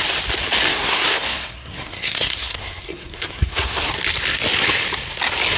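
Dry, ripe wheat stalks rustling and crunching as they are cut by hand and gathered into a bundle, in short bursts a second or two apart.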